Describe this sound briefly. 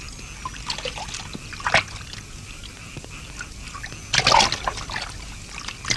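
Water splashing and dripping in short, scattered bursts as a wooden boat is pushed off with a pole and moves away.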